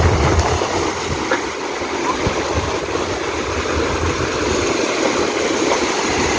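Surf washing up a sandy beach, a steady rush, with wind buffeting the microphone near the start and again near the end.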